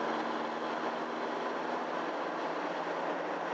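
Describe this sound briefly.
Steady in-cabin drone of a 1.9-litre diesel car on the move: engine hum mixed with road and tyre noise.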